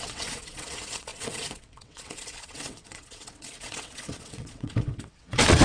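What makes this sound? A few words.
plastic wrapping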